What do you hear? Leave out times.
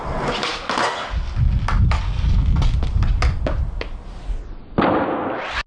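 Skateboard on a concrete floor: wheels rolling with a low rumble in several short runs, broken by sharp pops, slaps and clatters of the deck as flip tricks are tried.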